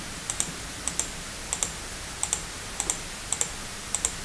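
Computer mouse clicks, faint and sharp. Each comes as a quick pair, about seven pairs in all, one roughly every two-thirds of a second, as grades are picked from dropdown menus on a web form.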